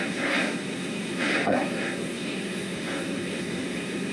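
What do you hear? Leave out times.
Steady hum of room equipment.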